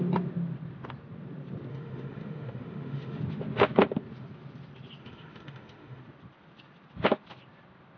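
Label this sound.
fan housing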